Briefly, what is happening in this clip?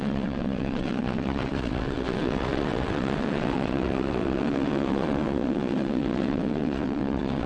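Kumba, a B&M steel looping roller coaster, with its train running flat out along the track: a loud, steady rumble of wheels on steel mixed with rushing wind on the microphone.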